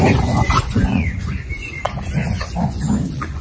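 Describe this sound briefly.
Two beagles play-fighting, making low, irregular play growls and grumbles amid scuffling.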